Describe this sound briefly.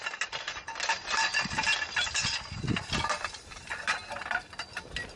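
Metal tent-frame poles clinking and rattling against each other as they are carried and handled.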